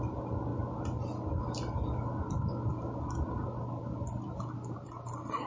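Chewing gingerbread and candy close to the microphone: scattered small crunches and wet mouth clicks over a steady low hum.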